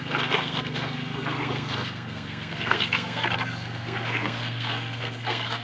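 Thick paint being stirred with a stick in a plastic tub, with faint scraping and sloshing. Under it runs a steady low hum that drops slightly in pitch about two and a half seconds in.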